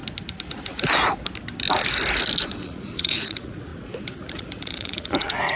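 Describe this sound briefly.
Fishing reel working against a hooked carp: a run of small, irregular mechanical clicks from the reel's gears and ratchet, with a few short rustling noises between them.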